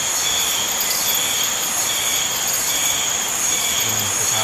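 Crickets and other insects chirring steadily, one high chirp pulsing about twice a second.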